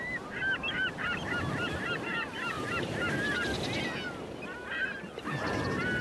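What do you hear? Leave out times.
A flock of birds calling.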